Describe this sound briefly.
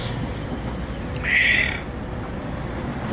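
Steady low rumble of street traffic outdoors.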